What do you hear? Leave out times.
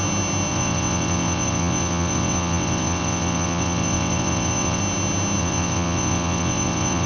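Hoover Dynamic Next DXOA 68C3R-80 washing machine on an empty spin, its drum turning fast with a steady whine and hum and no change in speed.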